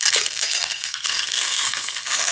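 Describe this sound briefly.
Items being set into a glass baking dish of clear slime: scattered taps, knocks and rustles.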